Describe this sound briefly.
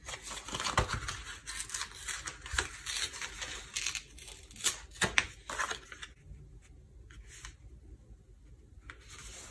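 Folded cardstock and patterned paper being handled and pressed down by hand: light rustling and crackling that comes and goes, with short quiet gaps.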